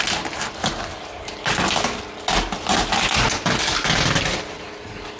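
Kitchen scissors snipping through plastic wrapping on a smoked ham, with the plastic crinkling and rustling as it is cut and pulled away: a quick, irregular run of sharp snips and crackles that dies away near the end.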